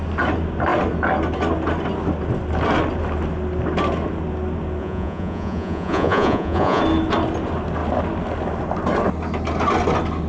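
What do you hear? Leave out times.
Tata Hitachi excavator's diesel engine running steadily under load while its hydraulic rock breaker works broken rock, with irregular knocks and clatter of the chisel and stone.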